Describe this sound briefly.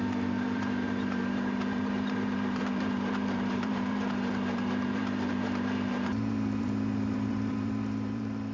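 Engine of a riding rice transplanter running steadily while it plants seedlings in a flooded paddy, with a light regular ticking over the hum.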